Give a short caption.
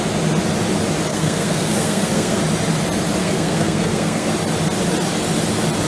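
Paint-booth fans hum steadily.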